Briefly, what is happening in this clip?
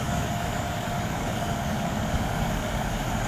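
Diesel engine of a tandem asphalt roller running steadily as the roller drives over fresh asphalt, mixed with passing road traffic.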